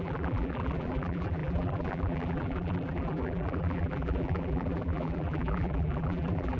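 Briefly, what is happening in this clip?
Loud, steady wind rush on a bike-mounted microphone, with the Triumph Bonneville's parallel-twin engine running underneath at an even cruising speed. No gear changes or changes in pace stand out.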